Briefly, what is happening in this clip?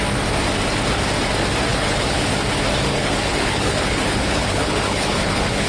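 Aquarium water circulation: a steady, even rush of falling, splashing water with a faint low hum under it.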